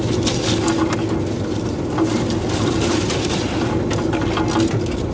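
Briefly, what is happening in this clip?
Two-wheel-drive truck heard from inside the cab, its engine droning steadily as it ploughs through deep snow.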